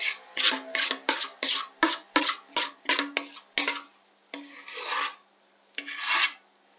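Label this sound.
utensil scraping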